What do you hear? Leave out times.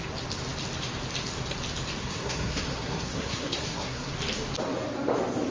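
Ambient background: a steady hiss with scattered light ticks.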